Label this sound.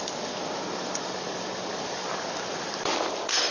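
hatchet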